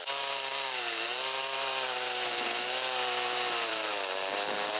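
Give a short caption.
Two-stroke chainsaw cutting through a fallen birch trunk. It revs up and down a few times.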